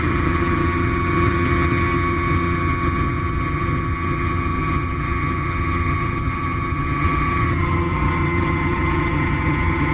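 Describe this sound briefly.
RC model airplane's motor and propeller running in flight, heard from the onboard camera.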